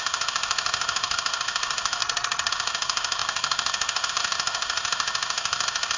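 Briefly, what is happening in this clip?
Film projector running: a steady, rapid, even clatter of the shutter and film mechanism.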